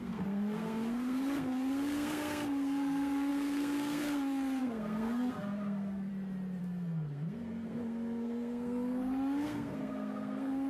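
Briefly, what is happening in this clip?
Competition car engine heard from inside the cockpit, its revs climbing and dropping again and again as the throttle is worked, with several stretches of tyre squeal.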